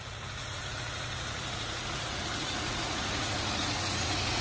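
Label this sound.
tractor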